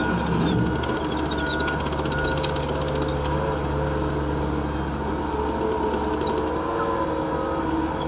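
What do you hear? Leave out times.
Caterpillar 247B compact track loader's diesel engine running steadily while the machine drives and lifts its bucket.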